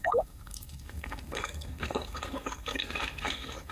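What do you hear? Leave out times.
Close-miked, mouth-closed chewing of soft, chewy tteokbokki rice cakes and spaghetti in meat sauce with melted cheese: a run of small, irregular wet smacks and squishes.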